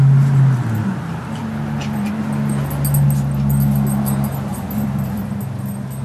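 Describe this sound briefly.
Puppies growling as they tussle over a treat.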